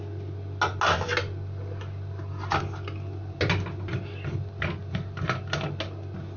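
Stainless-steel pressure cooker lid being set on the pot and locked by turning its knob: scattered metal clinks, clacks and scrapes, a cluster about half a second in and more in the second half, over a low steady hum.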